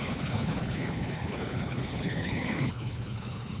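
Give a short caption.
Combine harvester running steadily under load, its engine and threshing machinery making a continuous dense drone.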